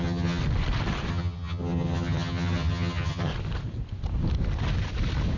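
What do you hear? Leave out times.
Strong wind buffeting an action camera's microphone as a snowboard rides downhill.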